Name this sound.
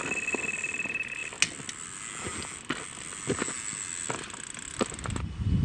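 bite alarm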